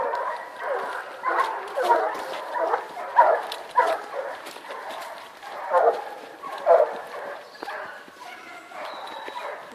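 A pack of hunting dogs giving tongue on wild boar: repeated barks and yelps from several dogs, overlapping in irregular bursts.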